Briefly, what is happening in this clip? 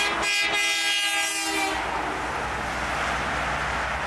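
Convoy of trucks and other vehicles passing on a highway with a steady rumble of engines and tyres, and horns honking over it.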